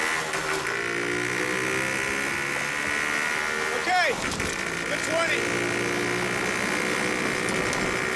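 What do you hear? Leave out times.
Car engine pulling steadily under acceleration.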